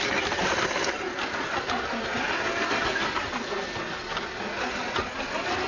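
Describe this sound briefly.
Traxxas TRX-4 RC crawler's electric motor and geared drivetrain whining as it crawls slowly, its tyres crunching and crackling over dry leaves, twigs and dirt.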